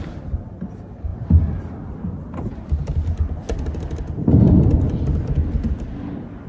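Typing on a computer keyboard: a run of quick key clicks, with a couple of dull low knocks, the louder one about four seconds in.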